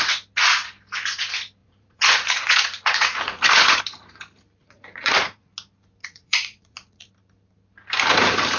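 Plastic packet of chocolate chips crinkling in short bursts as it is handled and chips are shaken out of it, with two longer stretches of rustling about two and a half seconds in and near the end.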